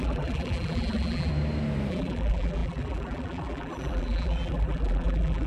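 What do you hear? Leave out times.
Scattered short chirps from canaries, quick single call notes about a dozen times, over a steady low background rumble like distant traffic.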